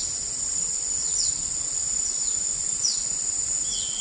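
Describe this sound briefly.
Steady, high-pitched drone of an insect chorus.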